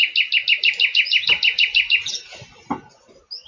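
Bird-like chirping: a fast, even run of about fifteen identical high chirps, some seven a second, lasting about two seconds, then a few fainter scattered chirps and a couple of soft knocks.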